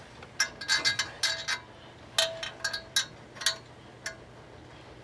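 Metal hand tool clinking against a bolt and fitting: about a dozen irregular sharp clicks over a few seconds, some with a brief metallic ring, as a wrench or socket is fitted onto the bolt.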